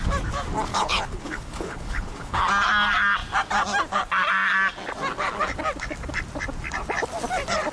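A flock of ducks quacking, many short repeated calls overlapping, with two rapid runs of quacks about two and a half and four seconds in.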